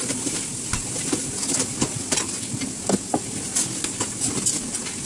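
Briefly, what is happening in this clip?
Scattered light clicks and taps of hands working sushi on a plastic cutting board.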